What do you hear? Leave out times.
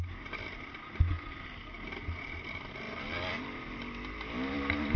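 Dirt-bike engine heard close up from a camera mounted on the bike, revving up and down as it is ridden along the trail.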